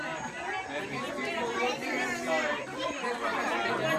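Chatter of several onlookers talking at once, their voices overlapping with no single clear speaker.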